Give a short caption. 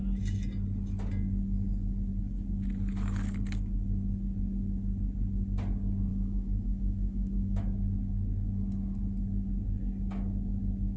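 A steady low drone on a few fixed low pitches.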